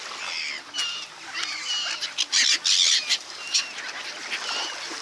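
A gathering of swans and gulls on the water calling: many short squawks and honks, with a loud, harsh burst about two and a half seconds in.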